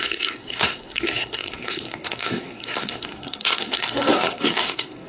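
Foil wrapper of a Panini trading-card pack crinkling and rustling in gloved hands as the pack is opened, in short repeated bursts with one sharp crackle about half a second in.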